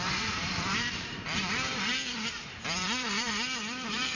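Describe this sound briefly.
Big-bore two-stroke petrol engine of a large-scale RC car revving up and down over and over.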